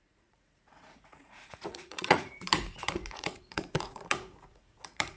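Typing on a computer keyboard: a quick, irregular run of key clicks with a few heavier knocks, starting about a second in.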